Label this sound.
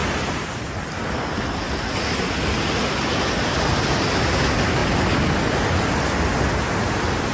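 ocean waves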